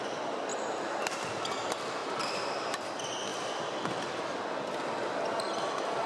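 Badminton rally: several sharp cracks of rackets hitting the shuttlecock and short squeaks of court shoes on the wooden floor, over a steady din from the busy hall.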